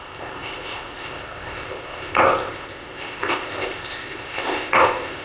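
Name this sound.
dartboard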